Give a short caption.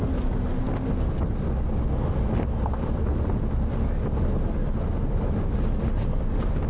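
Wind buffeting the microphone over a steady low rumble.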